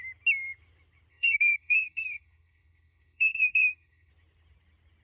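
Duck whistle call blown in short series: clear whistled notes that start high and drop, in groups of two and three, ending about four seconds in.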